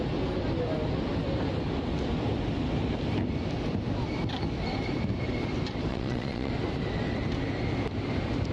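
Wind buffeting the phone's microphone on an open rooftop terrace: a loud, steady low rumble, with voices of people in the background.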